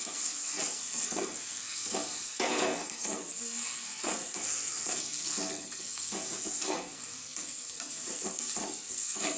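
Chicken with onions and spice paste frying in oil in a metal kadai, sizzling steadily, while a metal spatula scrapes and knocks against the pan in repeated stirring strokes.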